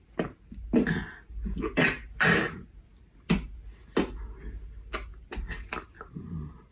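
A person's breathy gasps and exhales, the loudest about two seconds in, with scattered short sharp clicks and taps from hands and mouth during silent signing.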